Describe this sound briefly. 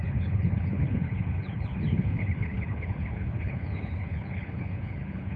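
Double-stack intermodal freight train rolling past at a distance, a steady low rumble of cars on the rails.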